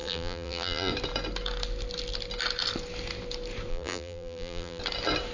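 Hands peeling the spiny shell of a raw lobster: scattered cracks and clicks of shell as it is pried and snapped apart. The loudest crack comes about a second in, and another comes near the end.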